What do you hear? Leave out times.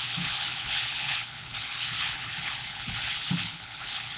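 Eggplant and minced tofu sizzling in an oiled frying pan while a spatula stirs and tosses them, with soft irregular knocks of the spatula against the pan.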